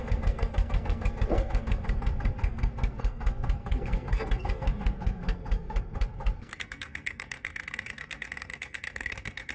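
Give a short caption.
Tractor engine chugging with an even beat.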